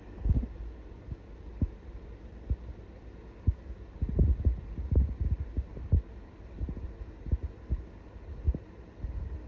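Irregular low, dull thumps over a faint rumble, thickest and loudest in the middle stretch.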